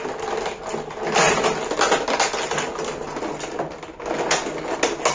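Clear plastic blister tray of a boxed action figure crinkling and crackling as it is flexed and pulled, with irregular sharp clicks: the loudest about one and a half seconds in, and a quick run of them near the end.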